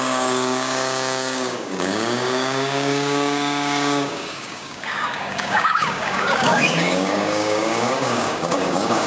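Portable fire-pump engine running hard under load, its pitch dipping sharply about one and a half seconds in and recovering, then dropping near the middle and revving unevenly after that. Spectators shout over it.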